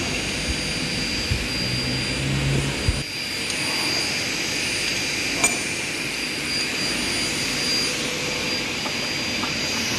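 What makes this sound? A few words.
machinery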